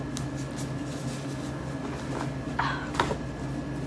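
Honeycomb being chewed with the mouth closed: quiet wet mouth clicks and smacks, a few of them sharper about three seconds in, over a steady low hum.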